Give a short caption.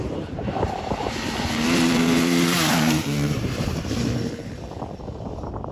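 Rally dirt bike's engine accelerating past at speed.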